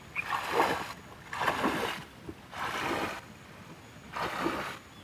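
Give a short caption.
Legs wading through shallow swamp water and dense water plants.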